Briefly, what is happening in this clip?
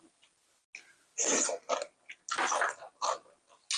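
A person chewing a mouthful of spicy papaya salad, with irregular wet chewing sounds in short bursts and brief pauses between them.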